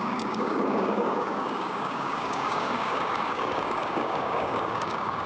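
H0-scale model train running on the layout's track: a steady rolling rumble of small wheels on the rails, with a few faint clicks.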